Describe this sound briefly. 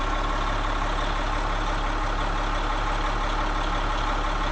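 Detroit Diesel engine of a heavy Oshkosh 4x4 truck idling steadily, heard from inside the cab as a low, even drone.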